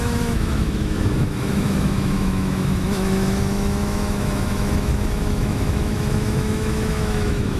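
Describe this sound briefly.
Sport motorcycle engine running hard on a race track, its note falling as the throttle rolls off and climbing again through the corners, with a few sudden steps in pitch at gear changes. A heavy rush of wind and road noise runs underneath.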